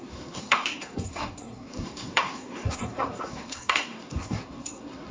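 Dog whining and giving about four short, sharp yips while it jumps up at a raised hand.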